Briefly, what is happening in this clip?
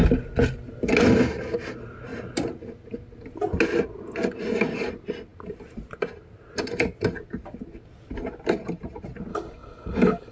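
Scattered knocks, clunks and clatters of hands handling an aluminium vacuum-forming frame and a foam holster mold on a metal vacuum table.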